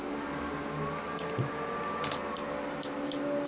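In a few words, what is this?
computer mouse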